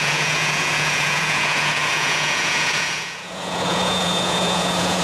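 Airbus A321-211's CFM56 turbofan engines running at low taxi power: a steady jet whine and rush. The sound fades out and back in about three seconds in, then carries on with a thin high whine.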